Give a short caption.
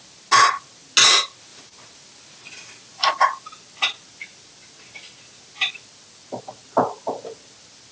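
An African grey parrot knocking and dropping a bird-nest sorting toy's nest and pieces on a marble ledge: a series of sharp knocks, each with a short ringing tone.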